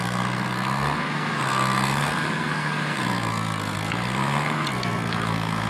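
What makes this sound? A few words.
tractor engine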